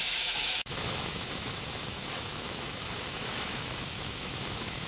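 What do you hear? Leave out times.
LNER J27 0-6-0 steam locomotive 65894 letting off steam with a loud, steady hiss.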